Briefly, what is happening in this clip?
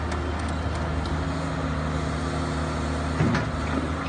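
JCB JS130 hydraulic excavator's diesel engine running steadily as the machine slews and swings its boom and bucket.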